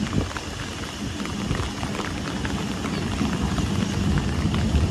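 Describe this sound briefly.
Wind buffeting the microphone: an uneven low rumble that swells and fades over a steady outdoor rush, with a few faint ticks.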